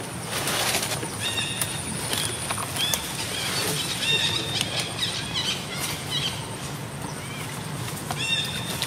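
Baby macaque giving short, high-pitched calls in small runs every second or two, with quieter gaps between them.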